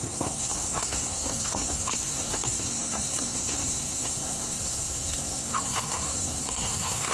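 Steady high-pitched drone of a summer insect chorus, with scattered faint irregular ticks and crackles.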